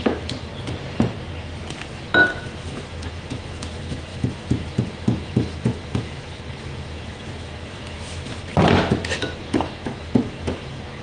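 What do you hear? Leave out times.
Wooden spoon knocking and clinking in a ceramic bowl as ginger and sugar are mashed together.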